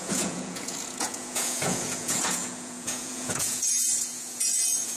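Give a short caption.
Automated headrest-rod transfer line running: irregular metallic knocks and clanks of steel rods and tooling moving through the stations, with repeated bursts of air hiss from the pneumatic cylinders over a steady machine hum.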